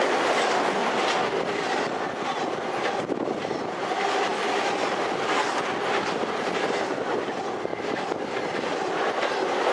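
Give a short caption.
Intermodal freight train's cars passing close by: a steady rolling noise of steel wheels on rail, broken throughout by the clickety-clack of wheels over rail joints.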